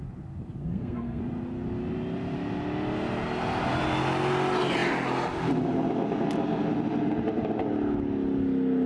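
Pickup truck's 4.8-litre V8 through a Flowmaster 40 Series exhaust, approaching and passing at speed about five seconds in. It then drops from fourth into second and revs hard as it pulls away, with a short tire chirp.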